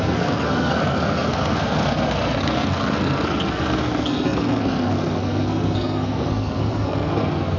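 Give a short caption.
Tanks, among them an IS-3 heavy tank, driving on concrete: heavy engines running with the clatter of steel tracks, steady and loud.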